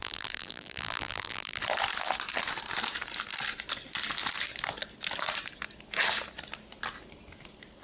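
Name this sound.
pack wrapper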